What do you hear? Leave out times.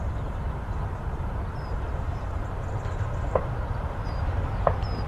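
Low, steady rumble of a Class 45 diesel locomotive still some way off, approaching.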